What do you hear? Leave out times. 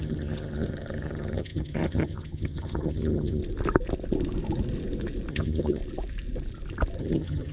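Water heard by a submerged camera: a steady muffled rumble with gurgling, bubbling and scattered sharp clicks and pops.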